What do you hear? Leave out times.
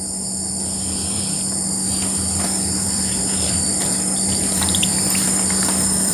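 Night chorus of crickets and other insects, a steady high-pitched trill, over a steady low drone.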